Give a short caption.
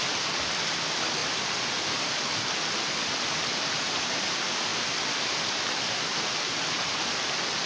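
Stream water cascading down sloping rock slabs and between boulders: a steady, even rush with a bright hiss, unchanging throughout.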